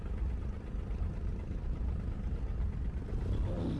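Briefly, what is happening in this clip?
Diesel engine of a Mahakam river passenger boat idling: a loud, steady, low rumble.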